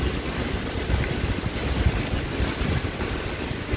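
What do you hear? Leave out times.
Outdoor street ambience: a steady, uneven low rumble of wind on the microphone mixed with distant city traffic.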